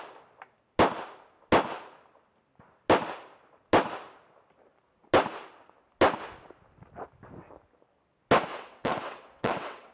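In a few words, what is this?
pistol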